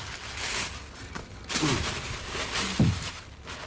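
Plastic bags and food packaging rustling and crinkling as someone rummages through a dumpster, with two short low thumps about two and three seconds in, the second one louder.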